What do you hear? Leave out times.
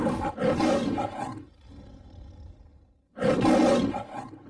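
Lion roaring in the Metro-Goldwyn-Mayer logo.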